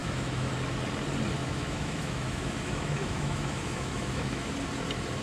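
A steady low motor hum over constant background noise, level throughout.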